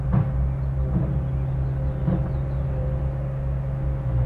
Glorieta, NM, so called USA - GLORIETA morning